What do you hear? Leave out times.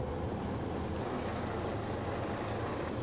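Coach bus running, heard inside the passenger cabin: steady engine drone and road noise.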